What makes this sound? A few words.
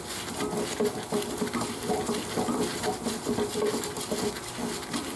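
hand handling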